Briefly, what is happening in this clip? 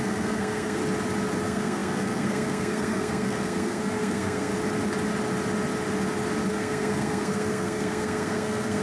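Cabin noise inside a Boeing 787-9 Dreamliner in its climb after take-off, heard at a window seat over the wing: the steady rush of its Rolls-Royce Trent 1000 engines and the airflow, with a constant low hum and a fainter higher whine.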